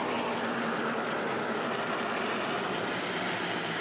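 A vehicle on the move, heard from inside the cabin: steady road and wind noise with a low engine hum underneath.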